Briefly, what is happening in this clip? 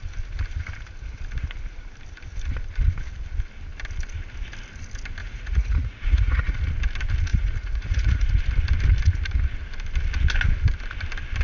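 Mountain bike rattling and jolting over loose stones on a fast rocky descent, with wind buffeting the microphone: a steady low rumble broken by irregular knocks.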